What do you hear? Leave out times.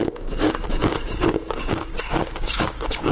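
Crunchy freezer-frost ice being bitten and chewed close to the microphone: a continuous stream of rapid crunches and crackles.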